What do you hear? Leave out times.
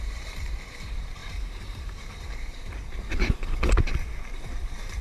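Wind buffeting a wrist-mounted camera's microphone as the bungee jumper bounces and swings on the cord: a steady low rumble.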